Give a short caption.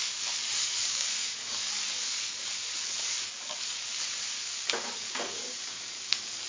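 Diced onion and bell peppers sizzling as they sauté in oil in a frying pan.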